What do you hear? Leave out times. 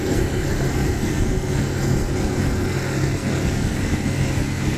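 Small motorboat's engine running steadily at cruising speed, with the rush of wind and water as the hull runs through choppy sea.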